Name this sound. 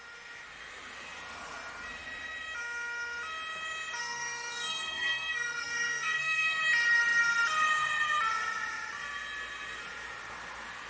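ambulance siren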